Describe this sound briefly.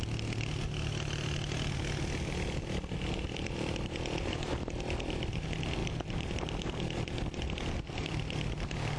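Loud, steady rumble of a vehicle travelling on the road, with frequent small knocks.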